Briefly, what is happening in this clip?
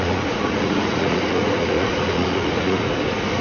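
Drax biomass hopper wagons of a freight train rolling past.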